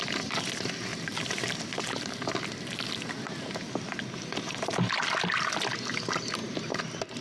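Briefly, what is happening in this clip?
Soft white pressed-dirt blocks being squeezed and crumbled by hand into a basin of water. Wet sloshing and splashing runs throughout, dotted with many small crackles as the blocks break apart.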